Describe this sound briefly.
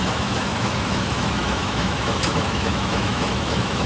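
Steady mechanical running noise with a low hum from an automatic bread-baking machine.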